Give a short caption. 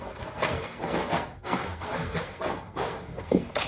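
Two 4.5-week-old kittens play-fighting on a hard floor: a run of soft scuffles and scrapes from their paws.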